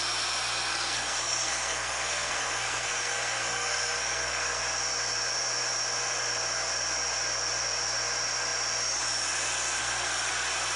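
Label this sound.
engraving machine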